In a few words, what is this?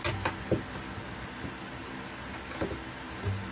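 rods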